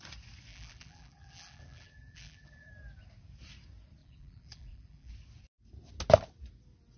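Rustling of leaves and vines as gourds are handled and picked, with a rooster crowing faintly, one held call of about a second and a half beginning about a second in. A single sharp knock about six seconds in is the loudest sound.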